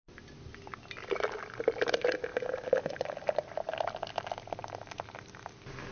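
Water pouring in a stream into an enamel mug, with spattering clicks and a ringing note that rises in pitch as the mug fills.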